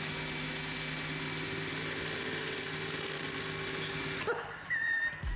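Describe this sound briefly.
Bosch cordless drill spinning a bladed fidget spinner mounted in its chuck: after a few light handling clicks.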